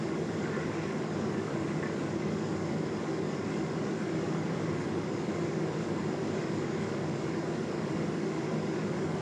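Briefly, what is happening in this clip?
Steady drone of a Cessna P210 Centurion's piston engine and propeller in cruise, heard inside the cabin.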